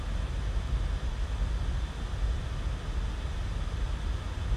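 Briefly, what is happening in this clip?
Steady low background rumble and hiss with no clear source.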